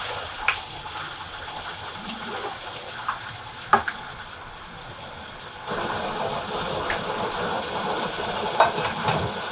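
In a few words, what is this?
boiling water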